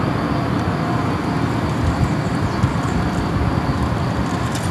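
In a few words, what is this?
ambient noise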